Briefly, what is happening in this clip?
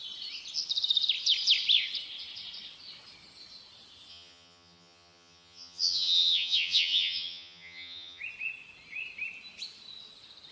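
A songbird singing.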